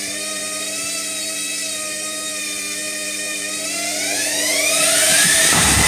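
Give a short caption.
Hotpoint Smart Tech washing machine ramping up into its final spin on Eco Cottons.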